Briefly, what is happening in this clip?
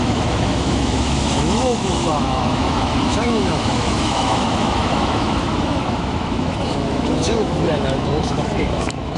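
Motorcade vehicles driving past: a steady run of engine and tyre noise, with people talking in the background now and then.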